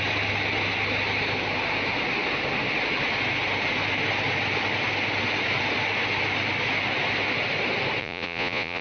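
Steady machine hum and hiss, a constant low electrical hum under an even hiss, with no change throughout.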